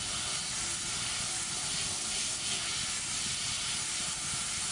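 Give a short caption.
Bead-blasting gun in a blast cabinet, blasting the headstock of a Rockwell 10-inch metal lathe: a loud, steady hiss of compressed air and beads striking the metal.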